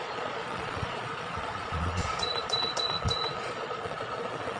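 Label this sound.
induction cooktop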